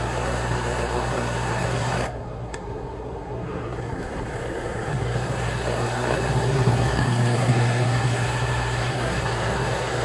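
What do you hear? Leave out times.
Capsule machine's pump buzzing steadily as it brews a mate tea capsule into a mug.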